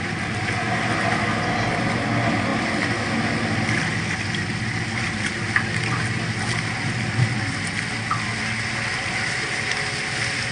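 Canal tour boat's engine running steadily, a low hum under the wash of water and wind noise at the bow, with a few short knocks in the middle.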